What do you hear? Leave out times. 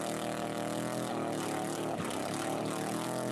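Ford F-150 mud truck's engine running hard under heavy load as the truck pushes through deep mud water.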